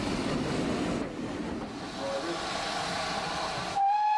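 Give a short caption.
Steam locomotive hissing loudly and steadily with escaping steam.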